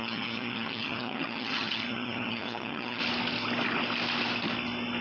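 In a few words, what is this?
dog splashing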